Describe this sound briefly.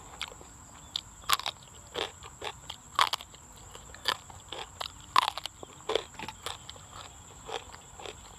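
Close-up eating: crisp bites into a fresh raw vegetable and wet chewing of raw beef laab. The crunches and mouth clicks come irregularly.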